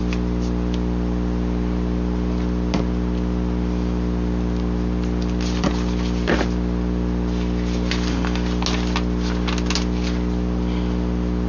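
Scattered sharp taps and clicks of hands handling craft foam and paper templates on a cutting mat, the loudest about halfway through, over a steady electrical hum.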